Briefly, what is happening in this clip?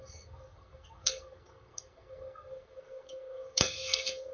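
Stick (arc) welding on steel angle bar in short bursts.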